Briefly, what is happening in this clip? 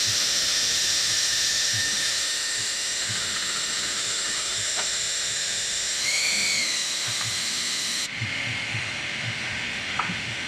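Cordless drill with a paint-mixing paddle whirring steadily as it stirs marine paint in a plastic bucket.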